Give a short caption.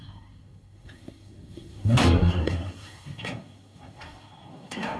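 Doors of a 1990 ZREMB passenger lift working.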